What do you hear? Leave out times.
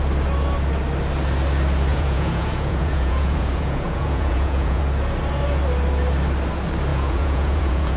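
Passenger ferry under way: a steady low engine drone with the rush of water from its wake, and wind buffeting the microphone.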